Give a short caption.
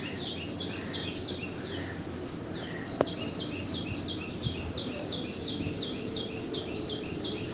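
Birds calling.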